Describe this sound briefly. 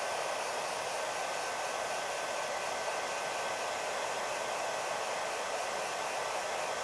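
Hair dryer blowing steadily with a thin whistle, drying wet paint on a model figure.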